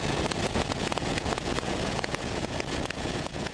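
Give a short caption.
Helicopter in flight heard from inside the cabin: a steady, dense rotor and engine noise that starts abruptly.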